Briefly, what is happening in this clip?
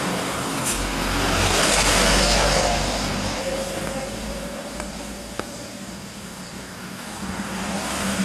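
A heavy truck and a bus working round a mountain bend.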